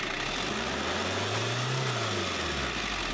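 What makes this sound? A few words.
diesel engine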